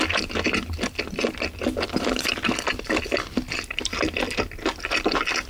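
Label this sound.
chewing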